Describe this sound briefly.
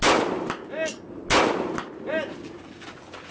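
Three AR-15 rifle shots.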